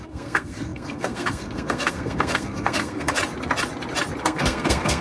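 A boat's inboard diesel engine being hand-cranked: a rapid clatter of strokes that speeds up, then the engine catches about four and a half seconds in and starts running.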